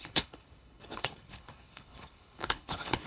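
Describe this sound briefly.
Hands handling a trading card and plastic card holders.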